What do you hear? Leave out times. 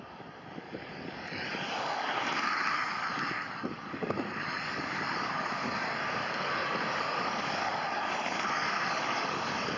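ATR twin-turboprop airliner climbing out overhead just after takeoff, engines and propellers at climb power.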